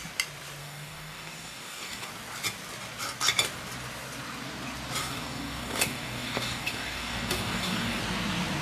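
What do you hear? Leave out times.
Knife and fork clinking and scraping on a plate while cutting a pizza: scattered light clicks.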